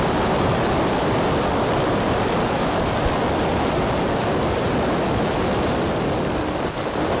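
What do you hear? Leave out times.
Steady rush of wind and propeller noise picked up by a camera mounted on an E-flite Sukhoi electric RC aerobatic plane in flight.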